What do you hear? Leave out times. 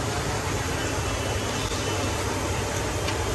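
Steady low rumble of street traffic and a busy kitchen, with a few sharp metal clicks of a long ladle striking a wide, shallow pan of simmering curry.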